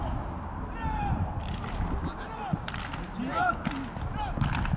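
Several distant voices shouting and calling out across an open football pitch over a low rumble of wind on the microphone, with one sharp thump about two and a half seconds in.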